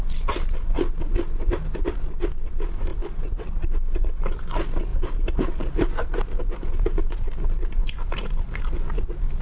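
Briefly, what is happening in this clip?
Crisp layered wafer bars being bitten and chewed: crunching bites with crackling chewing between them, a few sharper crunches standing out.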